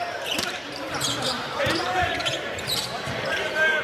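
Live basketball game sound: a basketball bouncing on the hardwood court, with the murmur of the arena crowd.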